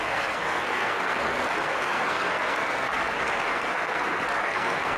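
Crowd applause: dense, steady clapping from many hands, loud throughout.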